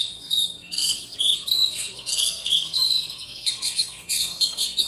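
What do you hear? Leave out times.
Oriental magpie-robin (kacer) singing a dense, nearly unbroken run of varied high whistles, chirps and trills.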